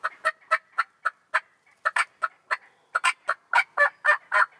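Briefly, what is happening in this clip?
Wild turkeys calling.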